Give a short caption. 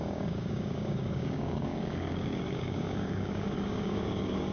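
Motorcycle engine running under way, heard from the rider's helmet with wind rush.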